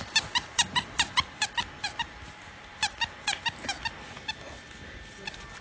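A plush toy's squeaker squeezed over and over, giving short high squeaks about five a second. There is a brief pause, then another run that stops a second before the end.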